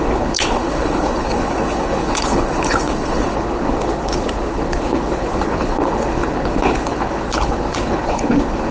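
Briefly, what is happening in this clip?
Close-miked eating: a person chewing and biting food from a platter of fried tofu, pork and fresh herbs, with many scattered small crunches and mouth clicks.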